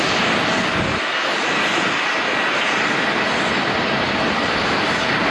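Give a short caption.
Twin CFM56 turbofan engines of an Airbus A320 at takeoff thrust on the runway roll.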